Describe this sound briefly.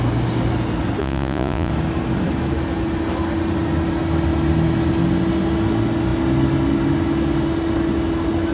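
Town-centre traffic: car engines and road noise around a square.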